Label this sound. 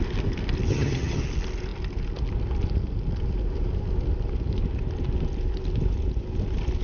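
wind noise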